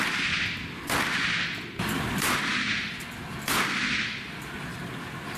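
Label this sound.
gunshot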